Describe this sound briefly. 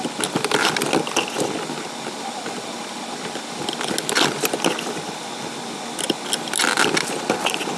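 A press-mounted multi-prong pricking iron punching stitching holes along a strap.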